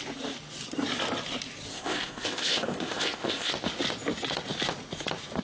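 Drain inspection camera being pushed along the pipe, with irregular clicks and knocks: sparse at first, then quicker and louder from about halfway through.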